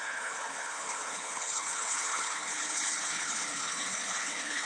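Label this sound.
chainsaw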